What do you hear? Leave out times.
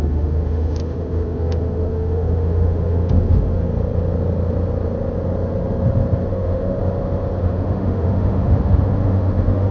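Inside the cabin of a 10th-generation Honda Civic sedan as it accelerates: a steady low rumble of engine and road noise with a faint engine drone, growing louder as speed climbs.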